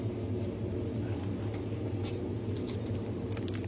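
Steady low room hum with a few faint light ticks and rustles of handling, more of them near the end as a foil booster pack is picked up.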